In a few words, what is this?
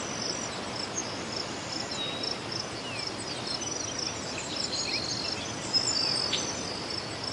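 nature ambience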